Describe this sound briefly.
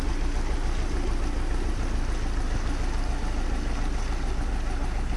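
Canal boat's engine running steadily as the boat gets under way, with a strong, even low rumble.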